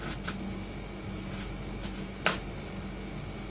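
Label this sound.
kitchen knife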